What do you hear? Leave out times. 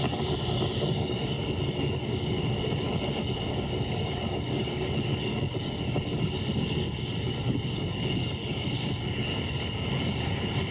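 Steady low rumble of the Falcon 9 rocket's first-stage engines in powered ascent, with a layer of hiss and no breaks or distinct events.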